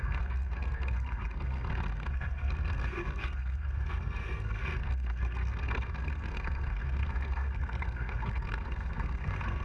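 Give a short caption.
ATV engine running steadily at riding speed, heard on board the quad, with no pauses or changes in pace.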